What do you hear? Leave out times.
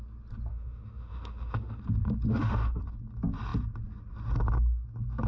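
On-water sounds from a fishing kayak at sea: a steady low rumble, with irregular knocks, scrapes and splashy bursts of water and gear against the hull.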